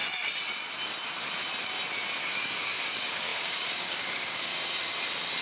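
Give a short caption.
Electric jigsaw cutting through a wooden plank.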